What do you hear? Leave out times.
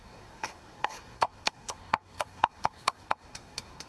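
Kitchen knife chopping on a thick round wooden chopping board. A few scattered cuts come first.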